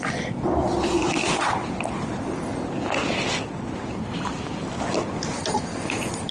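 Scattered small clicks and brief rustles of fishing tackle being handled as a baited float rig is swung out on a long rod.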